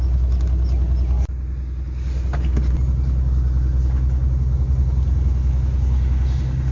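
Car engine idling, heard from inside the cabin as a steady low hum. It dips for an instant about a second in and cuts off suddenly near the end.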